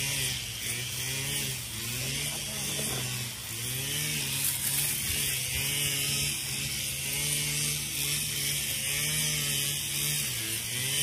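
A small engine running steadily nearby, its pitch rising and falling slightly about once a second.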